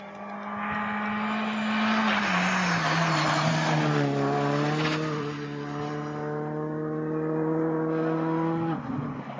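Škoda Fabia Rally2 Evo rally car's 1.6-litre turbocharged four-cylinder engine at high revs as it approaches and passes close by. Its pitch drops with a rush of noise as it goes past, about two and a half seconds in. It then holds steady revs pulling away, and eases off near the end.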